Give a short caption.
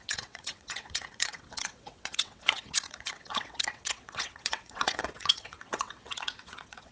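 A Border Collie crunching and chewing ice cubes.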